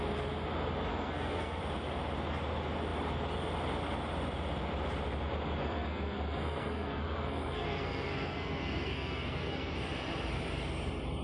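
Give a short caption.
Large Tata Hitachi hydraulic excavator's diesel engine running steadily under load as the machine digs, swings and dumps its bucket.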